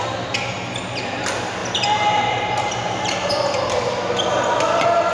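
Badminton doubles rally: several sharp racket-on-shuttlecock hits and short squeaks of court shoes on the floor, echoing in a large sports hall with background chatter from other courts.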